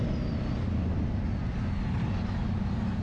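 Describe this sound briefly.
ATV engine running steadily.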